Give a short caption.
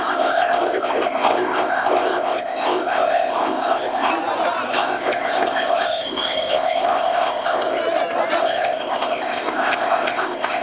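Dense crowd of football fans shouting and cheering close around, many voices at once.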